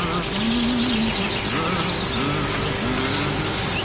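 A flying insect buzzing in a TV film's soundtrack, its pitch repeatedly rising and falling as it moves about.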